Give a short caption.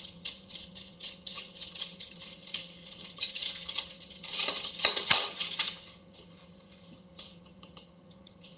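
Parchment paper crinkling and rustling as a wooden rolling pin is rolled over it on a baking sheet.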